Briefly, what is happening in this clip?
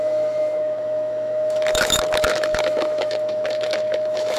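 Shark upright vacuum cleaner running with a steady motor whine.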